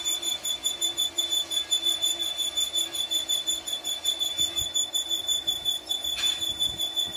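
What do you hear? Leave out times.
Metal lathe turning a steel truck rim plate.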